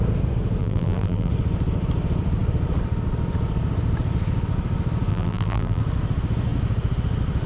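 Motorcycle engine running steadily, a low rumble of fast, even firing pulses.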